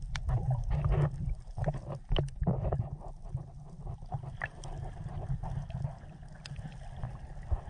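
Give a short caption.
Water sloshing and splashing close to the microphone, with a heavy constant low rumble and many short, sharp splashes scattered throughout.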